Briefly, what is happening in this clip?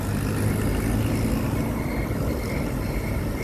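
Street traffic: a motor vehicle engine running with a steady low rumble.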